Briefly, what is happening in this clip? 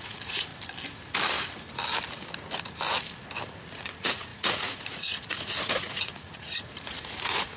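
Dry leaf litter and twigs crackling and snapping underfoot, with stems and fronds brushing, as someone pushes on foot through dry jungle undergrowth. Irregular snaps come throughout.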